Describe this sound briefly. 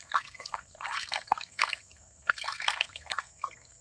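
Water being handled by hand: drips and small splashes.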